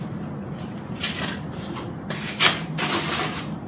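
Tissue paper rustling in a shoebox in several short bursts, mostly in the second half, as a shoe is pulled out of it.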